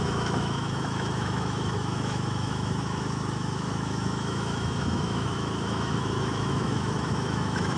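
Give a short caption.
Motor scooter's small engine running steadily while under way.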